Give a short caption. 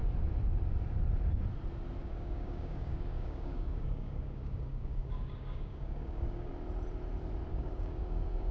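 Motorcycle riding at speed, the engine running at a steady note that shifts in pitch as the speed changes, under heavy wind and road rumble.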